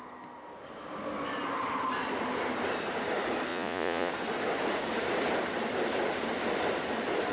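Amtrak Northeast Regional passenger train running past at speed: a loud, steady rush of steel wheels on rail. It swells about half a second in and cuts off suddenly near the end.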